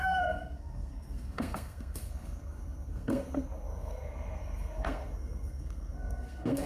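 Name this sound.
rooster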